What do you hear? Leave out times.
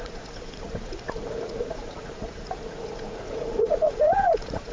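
Muffled underwater sound heard through an action camera's waterproof housing: a steady dull hum with a few knocks.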